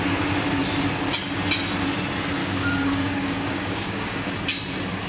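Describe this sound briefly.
Freight train passing close by.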